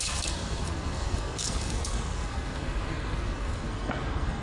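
Steady low city traffic rumble, with a few short scuffs in the first two seconds.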